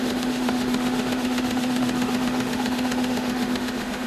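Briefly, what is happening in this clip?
Fuwei three-head embroidery machine running, embroidering caps: a rapid, even clatter of needle strokes over a steady motor hum.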